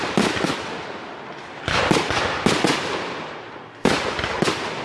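Aerial fireworks shells bursting in sharp bangs, in three groups of two or three about two seconds apart, each group trailing off as it fades. The display heralds the start of the carnival parade.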